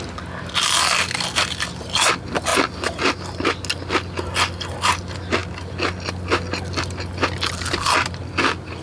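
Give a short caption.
Close-miked eating of a chili cheese hot dog.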